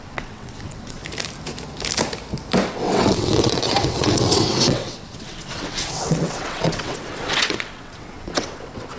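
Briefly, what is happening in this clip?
Cardboard box being opened by hand: a utility knife cutting the packing tape, the cardboard flaps being pulled open and rustling.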